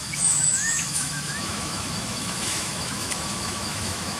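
Forest ambience: a steady low rumble with a few short, high-pitched chirps and whistles in the first second or so.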